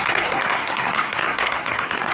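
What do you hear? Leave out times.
A group of people applauding.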